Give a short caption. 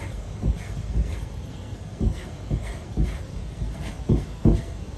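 Pencil point tracing over a paper printout: a faint, irregular series of short scratchy strokes and light taps as short lines are drawn.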